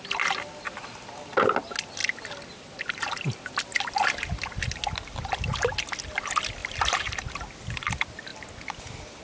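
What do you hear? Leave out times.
Hands digging through wet mud and shallow water: mud squelching, water sloshing and trickling, with many small clicks and scrapes as clam shells are handled.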